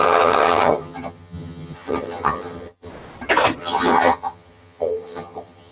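Domestic electric sewing machine stitching through a quilt block: a fast run of stitches in the first second, then a few short bursts of stitching.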